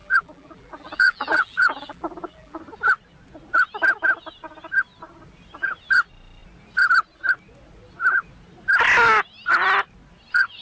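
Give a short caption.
Northern pintail calls.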